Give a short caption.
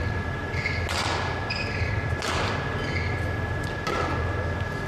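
Badminton rackets striking a shuttlecock in a rally.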